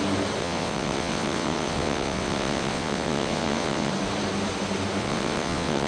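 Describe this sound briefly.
Turboprop engines of an MC-130J Commando II running on the ground: a steady, loud drone with several held tones and a high whine over a rushing hiss.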